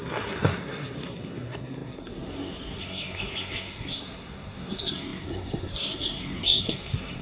Forêt Domaniale de Carnelle, France - un chien se baigne dans le lac, les oiseaux entendus dans la forêt
Zoom H4n + rode NTG-2